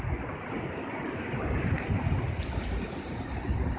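Shallow surf washing and foaming over a sandy beach, a steady rushing wash, with uneven low wind rumble on the microphone.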